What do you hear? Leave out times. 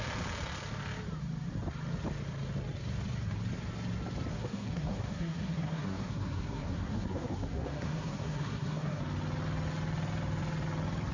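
Lifted Toyota pickup's engine running hard and revving as the truck drives through a mud hole, its pitch rising and falling. Mud and water are churned up by the big tires.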